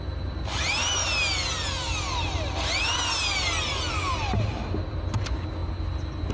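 Handheld electric drill run in two bursts of about two seconds each, its whine climbing quickly and then sinking steadily as the motor slows. A few light clicks follow.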